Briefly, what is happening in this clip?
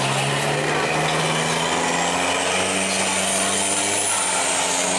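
Engine running steadily, its low hum drifting slowly up and down in pitch over a broad background of noise.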